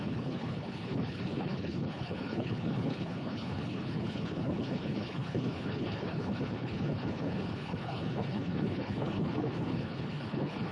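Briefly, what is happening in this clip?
A passenger train coach running at speed, its wheels on the rails making a steady low rumble.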